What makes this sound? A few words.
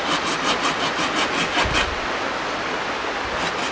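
hand saw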